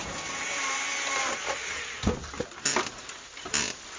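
Corrugated metal roofing being pulled and knocked loose during demolition: a few sharp knocks and clatters in the second half, over a steady outdoor background hiss.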